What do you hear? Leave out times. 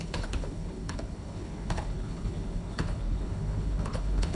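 Computer keyboard typing: faint, irregular keystrokes as a command and config lines are typed, with a few louder key presses.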